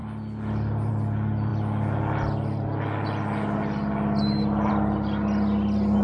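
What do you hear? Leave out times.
Small single-engine propeller plane flying overhead, a steady low engine-and-propeller drone that gets louder as it comes closer. Small birds chirp over it.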